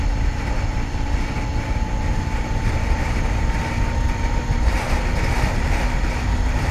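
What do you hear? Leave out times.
Kawasaki ZX-10R's inline-four engine running steadily while riding, its pitch drifting only slightly, under a loud rush of wind on the microphone.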